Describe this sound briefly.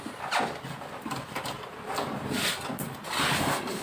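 Hand rubbing and pressing a self-adhesive foil-faced foam insulation sheet onto the underside of a car bonnet: several short rustling rubs.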